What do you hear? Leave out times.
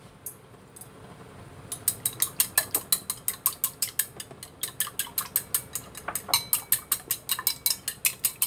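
Raw eggs being beaten with chopsticks in a ceramic bowl.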